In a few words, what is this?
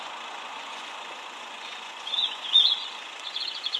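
engine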